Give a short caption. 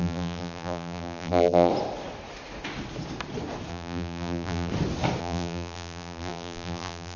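Hoofbeats of a mare and her young foal moving loose over soft dirt arena footing: a run of irregular dull thuds.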